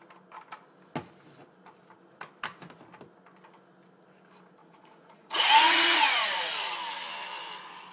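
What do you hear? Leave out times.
Light plastic clicks and knocks as the Electrolux Ergorapido stick vacuum is handled and fitted back together.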